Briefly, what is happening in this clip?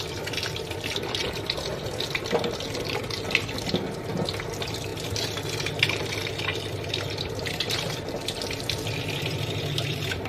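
Kitchen tap running onto frozen meat and fish in plastic trays in a stainless steel sink, splashing steadily as they are thawed under the water.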